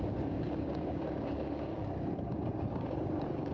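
Small motorcycle being ridden over a rough dirt road: loud, steady running rumble with a faint engine tone and small rattling ticks.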